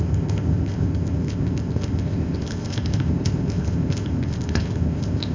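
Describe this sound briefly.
Italian greyhound puppy gnawing and chewing a dental chew stick.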